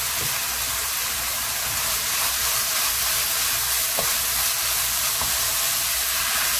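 Dried pollack strips in a sticky gochujang sauce sizzling in a hot wok as a wooden spatula stirs and tosses them: a steady high hiss with a few faint taps from the spatula.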